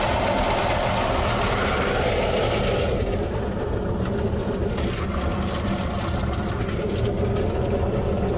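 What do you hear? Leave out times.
D&S IQ soft-touch car wash gantry working over the car, heard from inside the cabin: cloth brushes rubbing across the body and water spraying on the glass, with the machine's motors running underneath.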